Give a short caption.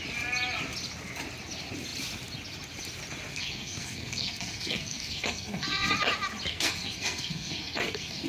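Goats bleating, three calls.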